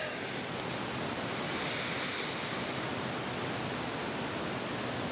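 Loud, steady hiss of noise that cuts in suddenly and cuts out just as suddenly, like static.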